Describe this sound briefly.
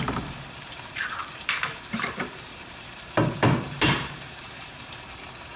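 Tomato sauce simmering and sizzling in a nonstick pan, under a scatter of sharp taps and knocks as eggs are cracked and dropped into it.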